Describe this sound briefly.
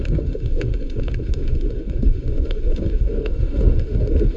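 Underwater ambience picked up by a submerged camera on a coral reef: a steady low rumble of water with many scattered sharp clicks.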